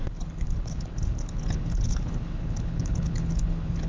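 Typing on a computer keyboard: quick runs of light keystrokes, with one sharper click just after the start.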